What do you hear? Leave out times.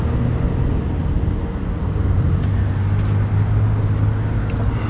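Heavy truck's diesel engine idling with a steady low rumble and a faint steady tone, with a few light clicks and knocks over it. The driver cannot place one sound from the truck.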